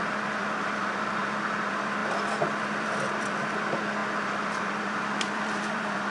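Steady mechanical hum with an even hiss and a low constant tone, with a couple of faint light knocks as the burst tin can is handled and stood on the workbench.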